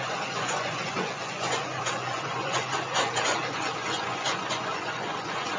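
Heavy diesel engines of road-paving machinery, an asphalt paver and a loaded tipper truck, running steadily with a low hum. Scattered light clicks and rattles sound over the engines.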